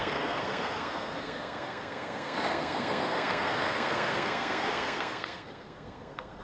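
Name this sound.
surf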